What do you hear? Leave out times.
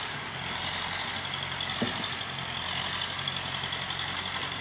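Universal U-650 tractor's diesel engine running steadily.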